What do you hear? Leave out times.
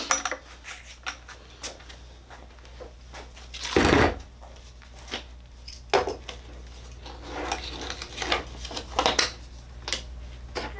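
Handling noises of a cordless cut-off saw and its packaging on a workbench: irregular clicks, knocks and clattering of hard plastic and metal parts.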